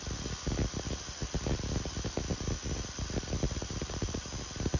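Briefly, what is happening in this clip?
Electric drill with a core bit boring a large hole through a wall: a steady high-pitched whine over a dense, rapid rattle of the bit cutting. It starts abruptly and runs without a break.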